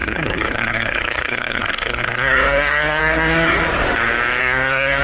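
Yamaha RX-King two-stroke motorcycle accelerating close by, pulling strongly. Its engine note climbs about two seconds in, eases briefly, then climbs again, over steady wind and road noise.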